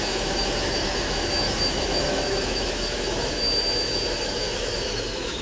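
Hoover ONEPWR Evolve Pet cordless upright vacuum running in bare-floor mode with the brush roll shut off: a steady suction rush with a high motor whine. About four and a half seconds in it is switched off, and the whine falls in pitch as the motor winds down.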